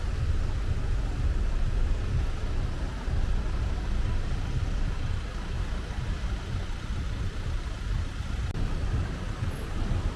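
City street traffic: a low, uneven rumble of cars running on the road, with a faint haze of street noise over it.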